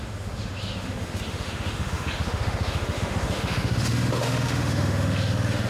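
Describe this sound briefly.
Small birds chirping in quick repeated short notes over a low motor-like rumble.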